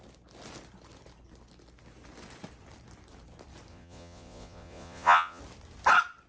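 A dog barking twice, two short sharp barks about a second apart, over faint rustling of plastic packaging.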